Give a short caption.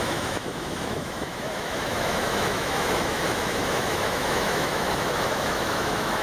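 Steady roar of Iguaçu Falls: a great volume of water pouring over the falls and churning in the river below.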